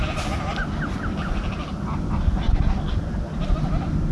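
A few short, wavering bird calls, duck-like, over a steady low rumble of wind on the microphone, with two dull low bumps about two-thirds of the way through and near the end.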